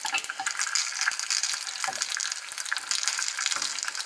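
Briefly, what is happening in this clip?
Dumpling wrappers frying in hot oil in a pan, a steady sizzle.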